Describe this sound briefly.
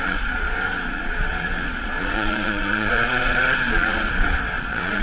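KTM EXC enduro motorcycle engine revving up and dropping back over and over as the rider accelerates and shifts gears on a dirt trail, with a few sharp knocks along the way.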